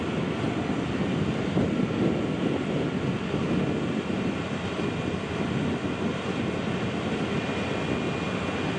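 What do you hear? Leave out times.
Steady engine rumble with a faint steady whine above it, and wind buffeting the microphone.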